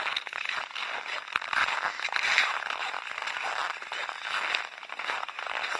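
Irregular crunching and scraping of movement on packed, groomed snow.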